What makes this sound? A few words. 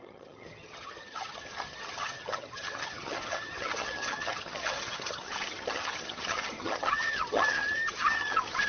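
loon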